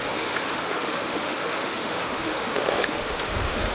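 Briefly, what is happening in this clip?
A shallow rocky stream running steadily, with a few faint clicks over it.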